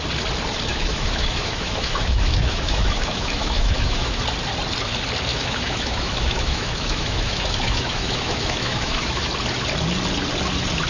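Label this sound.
waterfall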